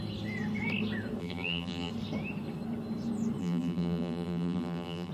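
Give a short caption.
Airbus A400M's four turboprop engines and eight-bladed propellers droning steadily overhead.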